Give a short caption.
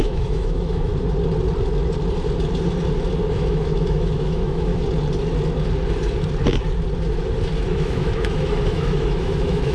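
Steady low rumble of wind and road noise from a bicycle ride.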